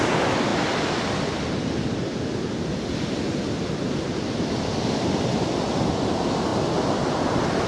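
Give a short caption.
Ocean surf breaking and washing up a sandy beach: a continuous rush of water that swells each time a wave breaks.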